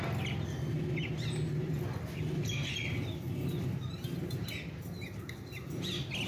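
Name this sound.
parrot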